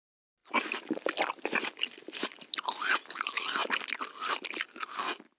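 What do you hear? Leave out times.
A person biting and chewing crunchy food up close.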